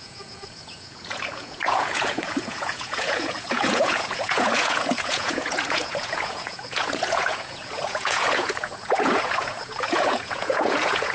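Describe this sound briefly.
Feet wading through a shallow stream.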